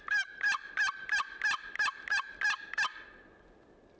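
Hunter's turkey call sounding a fast run of about eleven sharp hen yelps, roughly three a second, then stopping. The call is used to try to shock a tom into gobbling so the hunters can locate him.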